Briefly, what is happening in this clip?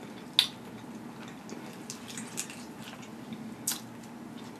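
Snow crab leg shells cracking and snapping in the hands, a few separate sharp clicks over quiet chewing.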